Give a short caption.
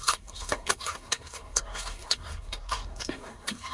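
Close-up chewing and biting of deep-fried pork knuckle (crispy pata).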